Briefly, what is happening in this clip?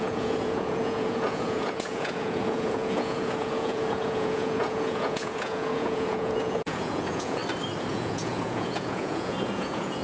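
Veneer composer (core veneer jointer) running in a plywood mill: a steady, loud mechanical clatter and hiss from its feed chains and rollers, with occasional sharp clicks.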